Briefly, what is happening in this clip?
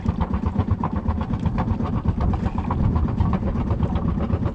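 Sailboat's auxiliary engine running steadily, motoring the boat with its sails furled, with a rapid even beat.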